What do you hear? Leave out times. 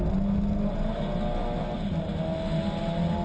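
VW Golf R rally car's turbocharged four-cylinder engine under hard acceleration, its note climbing through the revs and dropping back at each DSG gear change, over a steady hiss of tyres on loose gravel.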